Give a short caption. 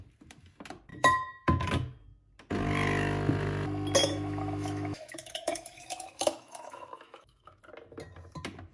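Clicks and metal clinks as the portafilter is locked into a De'Longhi espresso machine.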